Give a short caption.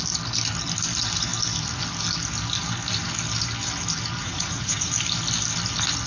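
Horumon (offal) frying in a pot.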